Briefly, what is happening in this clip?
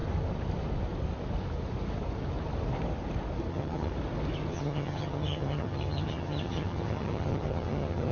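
Steady wind and water noise at the shoreline.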